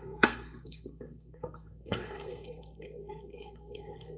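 Close-up chewing and wet mouth smacking, with a few sharp clicks about half a second and two seconds in; near the end, a bite into a piece of fried chicken.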